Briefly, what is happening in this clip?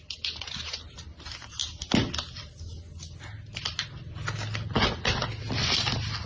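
Adhesive phone-wrap film being peeled and handled.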